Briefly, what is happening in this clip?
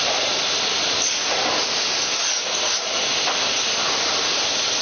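Automatic board feeder on a pallet-making line running.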